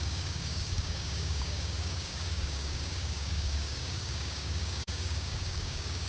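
Wind rumbling on an outdoor microphone over a steady high hiss, broken by a brief dropout about four and a half seconds in.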